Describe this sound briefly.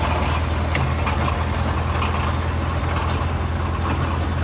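Massey Ferguson MF 30 industrial tractor engine running steadily while its Farmi 501 winch drags a heavy sugar pine log uphill.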